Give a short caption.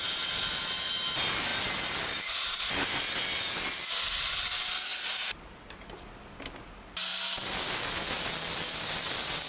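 Electric angle grinder cutting and grinding the steel of a rusty spade blade and socket: a steady high hiss of disc on metal, with a motor whine through the later part.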